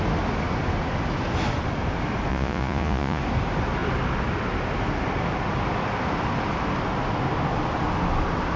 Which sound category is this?
Soundscapes > Urban